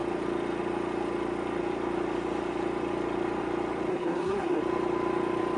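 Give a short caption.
Honda Super Cub 50 (AA01, carbureted) single-cylinder four-stroke engine and exhaust heard while riding.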